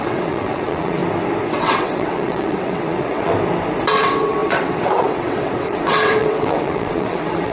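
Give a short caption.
Steel kitchen utensils clinking and knocking: a ladle and a steel plate against a steel kadai on a gas stove. There are about ten scattered knocks over a steady background hum.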